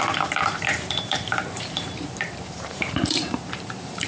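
Tea poured in a thin stream from a small porcelain pitcher into porcelain tasting cups: faint trickling and drips with a few light porcelain clicks, the loudest about three seconds in.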